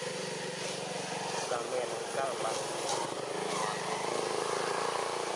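Background voices of people talking over a steady low motor hum; the hum drops away for about a second and a half in the middle, then returns.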